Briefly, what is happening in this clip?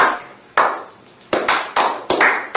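A slow clap by a small group.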